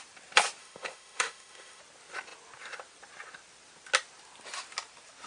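Plastic screw cap being twisted off a toy water blaster's reservoir: faint, irregular clicks and scrapes of plastic on plastic, one sharper click about three and a half seconds in.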